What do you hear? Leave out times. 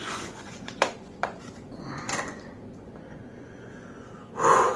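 Gloved hands handling a small plastic bag and a hot pepper: scattered light clicks and crinkles.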